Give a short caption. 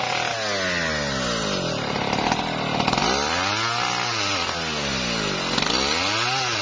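Stihl MS070 two-stroke chainsaw running steadily.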